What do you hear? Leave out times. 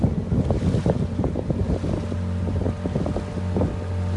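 Outboard motor running steadily, pushing an inflatable boat along.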